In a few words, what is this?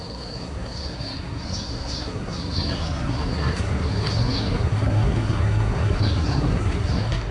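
cricket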